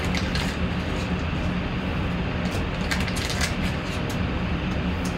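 Foil trading-card pack wrapper crinkling as cards are pulled out and handled: faint rustling and crisp clicks in two short flurries, one near the start and one about two and a half seconds in, over a steady low hum.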